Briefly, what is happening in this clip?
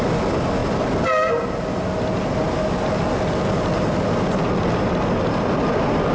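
CFR class 80 diesel-hydraulic shunting locomotive running steadily as it moves slowly along the track.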